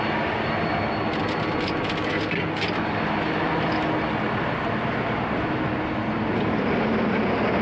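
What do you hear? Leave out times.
Heavy tow truck's diesel engine running steadily.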